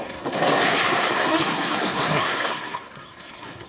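A flush toilet with a wall-mounted high cistern, original to the 1963 building, flushing: a rush of water that dies away after about three seconds.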